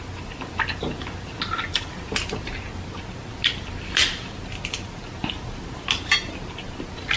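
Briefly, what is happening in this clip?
Snow crab leg shells being cracked and picked apart by hand: scattered sharp clicks and crackles.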